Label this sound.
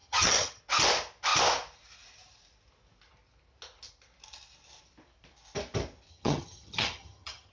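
airsoft rifle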